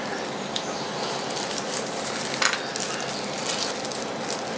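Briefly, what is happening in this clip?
Thin disposable plastic gloves rustling and crinkling as hands dig and crumble damp fermented beetle substrate (flake soil) in a plastic tray, with scattered light scrapes and clicks from a small plastic spoon.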